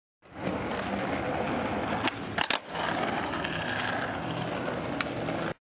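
Skateboard wheels rolling over paving stones with a steady gritty rumble, broken twice by short silences. A few sharp clacks of the board come about two seconds in.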